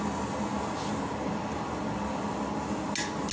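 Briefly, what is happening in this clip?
Hammer blows on a hand-held square-end punch driven into red-hot steel on an anvil, punching in the ears of a forged dog head.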